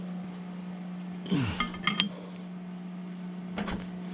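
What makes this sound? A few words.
wrench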